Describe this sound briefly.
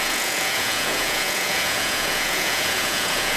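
Electric hand mixer running steadily, its beaters working thick chocolate cheesecake batter in a glass bowl.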